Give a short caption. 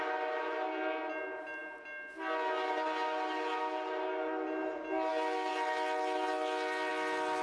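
Multi-chime air horn of a CN EMD GP38-2 locomotive sounding a series of long blasts with short breaks, the last held longest, its pitch sagging slightly as the engine passes.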